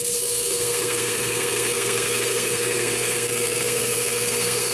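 Scimech flathone sharpening machine running fast with its steady motor hum, while a curved shear blade held in the curve adapter grinds against a coarse abrasive disc, a steady hissing grind of steel on abrasive. The blade is being sharpened to raise a burr.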